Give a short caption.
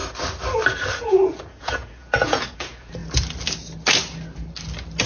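Kitchen handling sounds: scattered taps and knocks of a knife and English muffin halves on a wooden cutting board and a metal baking pan.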